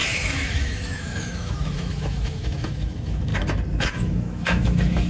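A power tool's high whine falling steadily in pitch as it winds down, followed by a few sharp knocks.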